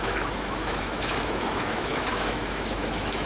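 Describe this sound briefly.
Steady rain, with many individual drops heard as small sharp ticks over an even hiss.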